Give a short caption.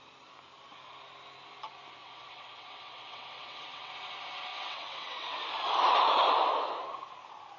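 ZD Racing Pirates 2 MT8 RC monster truck's electric motor whining on a full-speed run, fading as the truck drives away and rising again as it comes back.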